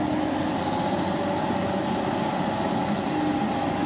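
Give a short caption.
Tracked excavator's diesel engine running steadily under load as it drags a loaded sled.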